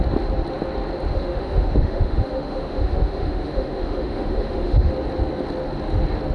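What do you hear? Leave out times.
Wind buffeting the microphone of a camera on a moving bicycle.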